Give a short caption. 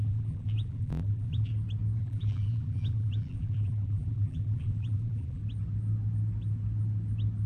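A baby chick peeping.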